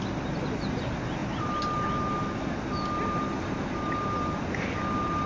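A vehicle's reversing alarm beeping at one steady pitch, about one beep a second, starting about one and a half seconds in, over a steady low outdoor rumble.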